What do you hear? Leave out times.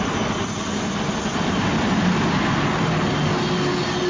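FS E444R electric locomotive and its passenger coaches running past along the platform.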